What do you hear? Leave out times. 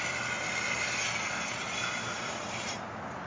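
A steel straightedge on a Peter Wright anvil's freshly ground face.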